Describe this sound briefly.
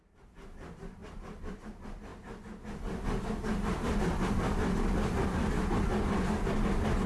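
Steam train running, with a quick regular beat, fading in and growing louder.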